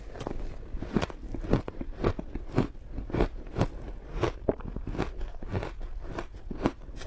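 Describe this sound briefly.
Shaved ice and frozen fruit ice being bitten and chewed close to the microphone.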